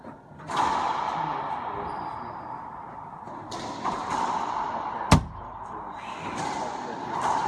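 Racquetball rally: a string of sharp smacks as the ball is hit by racquets and slams off the court walls, each one echoing in the enclosed court. The loudest, sharpest smack comes near five and a half seconds in.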